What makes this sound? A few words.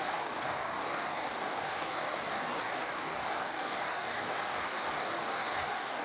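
rain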